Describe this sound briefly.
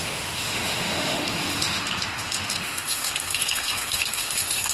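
Garden hose nozzle on a light spray rinsing salt build-up out of an outboard engine's powerhead, water hissing onto the parts and dripping off them.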